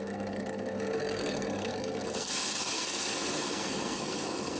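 Drill press motor running with a steady hum while a hinge boring bit cuts the cup hole for a euro hinge into an MDF door. About two seconds in, the bit bites into the MDF and adds a loud hissing cut, which eases off again about a second and a half later.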